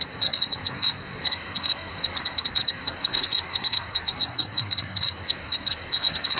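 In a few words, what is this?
dosimeter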